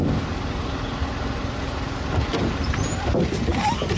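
Car engine running with a steady low rumble, broken by several dull thuds, and a brief high squeaky chirping near the end.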